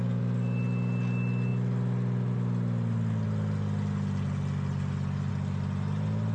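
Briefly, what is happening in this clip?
1972 Datsun 240Z's freshly rebuilt inline-six running at idle, its speed sagging and picking up again a few times. The uneven idle is put down to its twin carburettors, which probably need adjusting to each other.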